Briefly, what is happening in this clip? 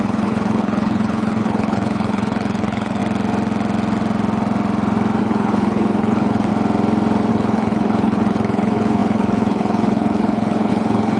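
A 1975 Sears lawn tractor's 8 hp Briggs & Stratton single-cylinder engine running at a steady speed while the tractor is driven.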